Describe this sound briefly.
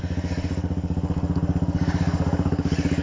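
Honda Unicorn 160's single-cylinder engine idling steadily through its silencer, with a quick even exhaust pulse.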